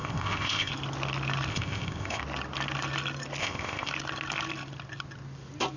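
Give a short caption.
Handfuls of dried chickpeas and white beans dropped into a glazed clay pot, rattling and clinking against the pot and each other as a quick scatter of small ticks.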